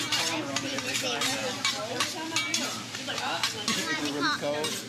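Metal spatula scraping and clacking irregularly on a hot steel teppanyaki griddle as fried rice is stirred and chopped, over a steady sizzle, with voices in the background.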